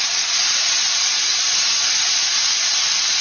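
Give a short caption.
Sliced chicken, ginger and garlic sizzling steadily in oil in a cast-iron skillet, stirred now and then with a wooden spoon.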